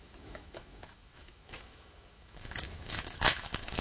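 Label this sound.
card pack wrapper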